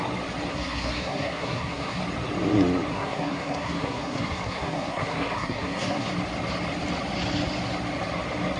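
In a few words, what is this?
mechanical hum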